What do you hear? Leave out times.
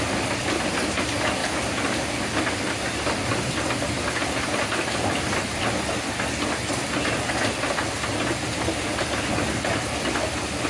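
Steady rain from a thunderstorm falling on leafy trees.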